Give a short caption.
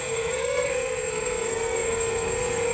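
FPV racing quadcopter's motors and propellers whining as it flies.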